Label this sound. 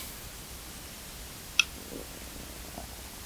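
handling clicks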